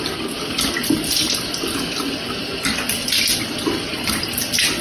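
Bathroom faucet running into a sink while water is splashed onto a face from cupped hands, with a few brief louder splashes among the steady flow.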